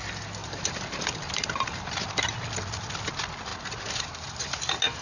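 Light metallic clicks and clinks as the brake pads are worked loose and slid out of the front caliper bracket of a 2000 Ram 2500, with the sharpest click about one and a half seconds in and another near the end.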